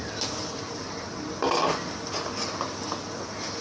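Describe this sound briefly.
Metal spatula scraping and knocking against a wok while stirring a simmering chicken liver and gizzard stew, in about a dozen short, irregular strokes. It is the stirring stage as the sauce cooks down.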